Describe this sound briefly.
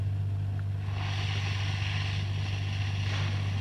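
Hot-air SMD rework station blowing, an airy hiss over a steady low electrical hum.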